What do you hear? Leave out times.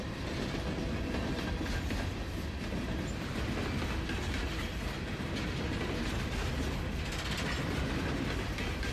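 Coal hopper cars of a coal train rolling past, a steady rumble with the wheels clicking over the rail joints.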